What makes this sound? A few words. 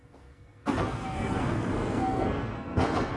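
train air brake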